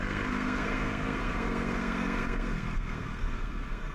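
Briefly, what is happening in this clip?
Dirt bike engine being ridden hard, revving up and down over and over, its pitch rising and falling with the throttle.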